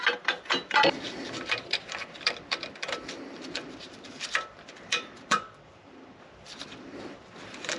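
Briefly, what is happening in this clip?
Paper towel rubbing and crinkling as oil is wiped from around a freshly hand-tightened oil filter and the oil pan, in two spells with many sharp little clicks and taps, thinning out to scattered clicks later.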